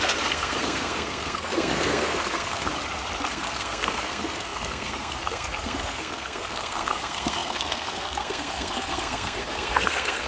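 A dense shoal of large fish thrashing at the pond surface: a steady churning of water, many small splashes and slaps.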